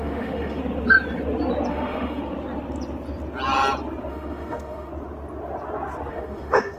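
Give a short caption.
Domestic geese honking: several short calls spread through.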